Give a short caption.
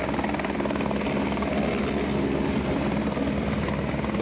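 An Airbus AS350 Écureuil-type light helicopter coming down to land, its rotor and turbine running loud and steady.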